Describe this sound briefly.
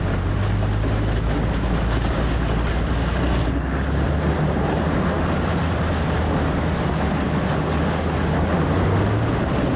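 Pickup truck engine pulling under load while an overturned junk car is dragged on its roof along a gravel road, giving a loud, steady scraping rumble.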